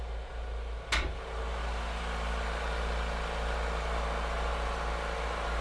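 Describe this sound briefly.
Boat's inboard diesel engine running steadily, heard from inside its machinery space.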